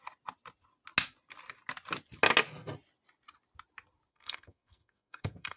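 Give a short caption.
Plastic clips of an Xbox One controller's side grip panel clicking and snapping as a flathead screwdriver bit pries the panel off, with clatter as the plastic shell is handled. Irregular sharp clicks.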